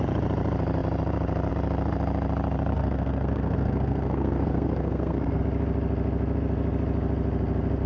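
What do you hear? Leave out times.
Ducati Panigale engine under way, first at a steady engine speed.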